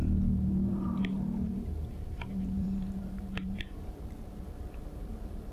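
Wooden fork and spoon working through a bowl of instant noodles in chili sauce, giving a few soft clicks and scrapes as the noodles are mixed and lifted, over a loud steady low rumble.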